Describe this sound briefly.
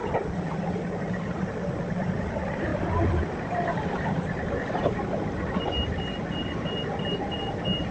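Forklift running and moving about at close range, with two spells of rapid warning beeps from its alarm and a few sharp metal knocks.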